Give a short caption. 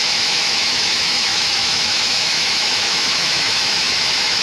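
Vertical band sawmill running and ripping a squared mahogany beam, a steady, loud, high-pitched rushing noise with no letup.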